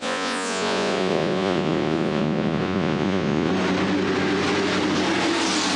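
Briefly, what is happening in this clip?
A race car engine falling in pitch, fading and cutting off.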